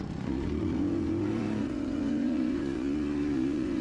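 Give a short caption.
Dirt bike engine being ridden, revving up and easing off again and again, its pitch climbing and dropping with the throttle.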